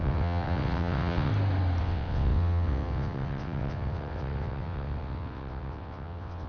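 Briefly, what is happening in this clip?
Road traffic: car engines running and passing by, with a strong low engine tone.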